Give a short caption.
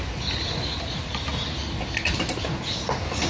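Hands handling wires and connectors on a workbench.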